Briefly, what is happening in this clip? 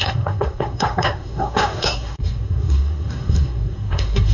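Metal spoon clinking against a ceramic bowl while stirring a spice paste.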